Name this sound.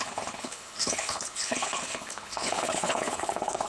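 hookah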